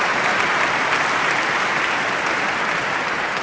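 Audience applauding, slowly dying down.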